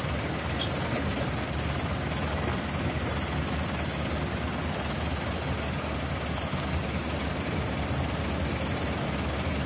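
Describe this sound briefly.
Vehicle engine running with a low, steady drone, heard from inside the cab while creeping along in slow traffic.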